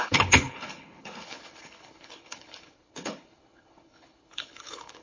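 A brief outburst of laughter in the first second, then quiet broken by the faint crinkling of a plastic snack bag being handled, a little past three seconds in and again near the end.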